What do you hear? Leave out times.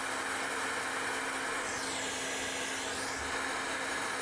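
Hot air rework station blowing steadily as it heats a cluster of electrolytic capacitors on a graphics card to desolder them. The hiss holds even.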